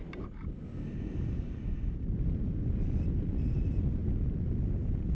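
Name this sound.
wind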